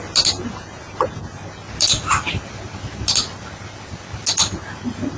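Computer mouse clicking four times over a near-silent background, each click a quick pair of ticks from the button's press and release.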